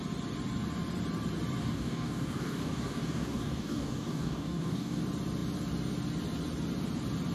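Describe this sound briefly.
Hydraulic scrap metal baler running: its hydraulic pump and motor give a steady mechanical drone with a faint hum while the rams compress scrap into a bale and push it out.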